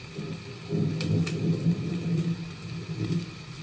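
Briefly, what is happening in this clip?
Log fire burning: a low, uneven rumble with a few faint scattered crackles.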